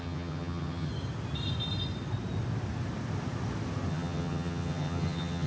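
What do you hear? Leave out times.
Steady city street traffic noise: the engines and tyres of passing vehicles run together without a break.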